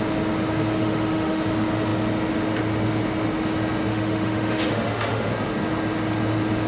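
Steady hum of an idling CNC mill-turn machine, with a constant low drone and a steady mid-pitched tone that drops out for a moment about four and a half seconds in. Two sharp metallic clicks come around the same point.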